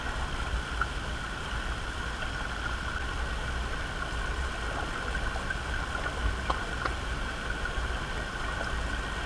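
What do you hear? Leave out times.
Underwater noise of a passing lake freighter, the CSL Laurentien: a steady low rumble with a constant thin whine above it, which the uploader jokingly blames on a bad bearing.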